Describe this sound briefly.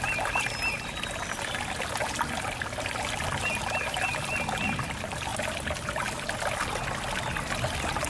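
Steady trickling water.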